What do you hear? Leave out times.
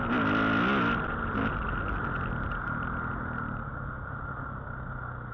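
Dirt bike engine running while riding, its revs rising and falling.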